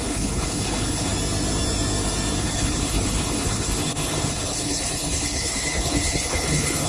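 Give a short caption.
Samsung front-loading washing machine with its drum speeding up into a spin.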